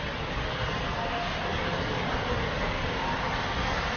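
Steady, even rushing background noise of a large indoor store, from the ventilation and the trickle of an indoor trout pond's water feature.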